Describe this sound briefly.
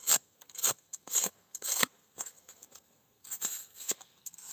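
Tonife Nova fixed-blade knife, an 8Cr14MoV drop-point blade, slicing thin strips off the edge of a sheet of corrugated cardboard.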